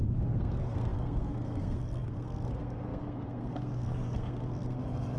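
A boat motor running steadily with a constant low hum, over a rush of wind and water.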